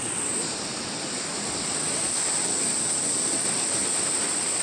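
Ocean surf washing in and foaming through rocks at the shoreline, a steady rushing hiss that swells slightly about two seconds in.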